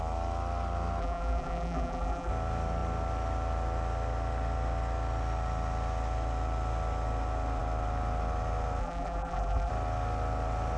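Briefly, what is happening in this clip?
Paramotor engine and propeller running steadily in flight.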